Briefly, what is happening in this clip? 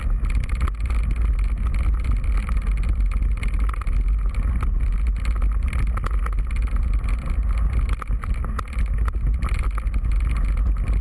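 Loud wind buffeting and rumble on a GoPro camera riding on a mountain bike over a rough, stony dirt track, with frequent small knocks and rattles from the bumps.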